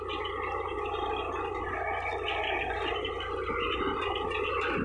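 Tractor engine running under load while the tractor-drawn groundnut digger-shaker works through the soil, a steady rough rattling noise with small swells.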